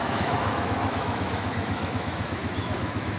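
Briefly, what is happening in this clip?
Steady rumble of road traffic and engines.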